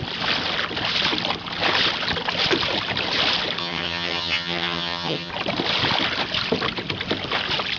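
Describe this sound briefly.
Water splashing and slapping continuously against the bow of a moving canoe, heard close to the waterline, with wind buffeting the microphone.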